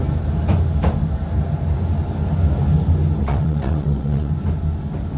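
Narrow-gauge Mail Rail train running through a tight tunnel, heard from aboard: a steady, heavy low rumble of the wheels and running gear. A few brief, faint higher clicks come about a second in and again past three seconds.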